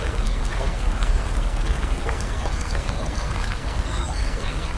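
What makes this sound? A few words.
ambient noise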